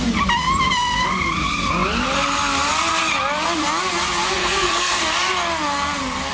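Sportbike engine held at high revs during a freestyle stunt, its pitch wavering up and down as the throttle is worked, with a hiss over it.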